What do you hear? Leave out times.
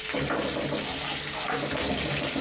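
Pots of stew and spaghetti cooking on a gas stove.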